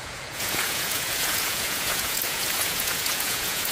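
Light rain falling: a faint, steady hiss of drops with scattered sharper drop ticks, growing fuller about half a second in.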